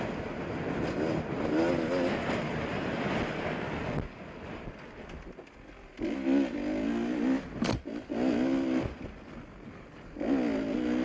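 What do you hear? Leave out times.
Beta 250RR two-stroke dirt bike engine revving up and down as the throttle is opened and closed over and over, dropping back between bursts.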